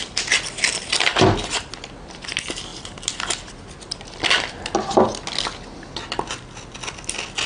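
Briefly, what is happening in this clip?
Hands tearing open and picking at the inner seal of a plastic supplement bottle.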